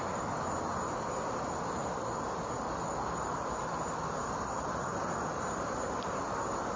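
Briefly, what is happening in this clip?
Steady chorus of insects, a high finely pulsing trill, over an even background hiss.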